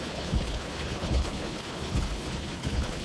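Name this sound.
rain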